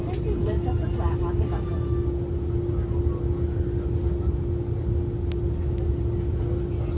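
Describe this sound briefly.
Steady Airbus A330 cabin noise: a constant low rumble with a steady hum.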